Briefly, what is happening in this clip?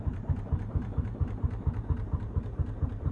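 Lanz Bulldog tractor's single-cylinder two-stroke hot-bulb engine idling, an even, steady beat of exhaust pulses.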